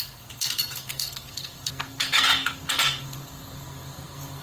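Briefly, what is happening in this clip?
Folding steel-tube body panel work stand being unfolded and set up: scattered metal clinks and clanks from its legs and chain.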